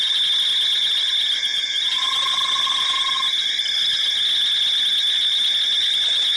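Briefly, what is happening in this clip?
A steady, high-pitched night chorus of insects trilling without a break.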